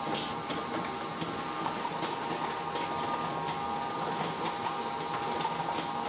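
Steady machine hum with a constant whine, with faint taps and rattles from a large metal flour sieve being shaken.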